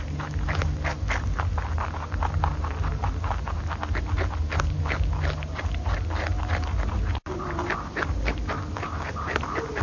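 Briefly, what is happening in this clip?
Rabbits chewing raw cabbage and carrot: a rapid, continuous run of small crisp crunching clicks.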